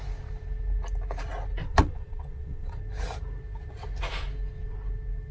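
Small cardboard box being handled and turned over on a wooden tabletop: light taps and soft rubbing of card, with one sharper knock about one and a half seconds in.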